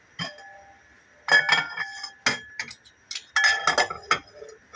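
Stainless steel cookware clinking: a sharp click about half a second in, then clusters of ringing metal clinks near the middle and toward the end, as the pot lid and utensils are handled.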